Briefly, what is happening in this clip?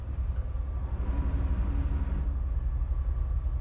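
Steady low rumble of a steel trawler yacht's engine and thrusters, heard inside the wheelhouse while she is manoeuvred alongside at low speed.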